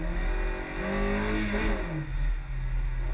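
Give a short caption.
Mazda MX-5 NB's 1.6-litre four-cylinder engine being revved hard and let off again and again on a timed autoslalom run.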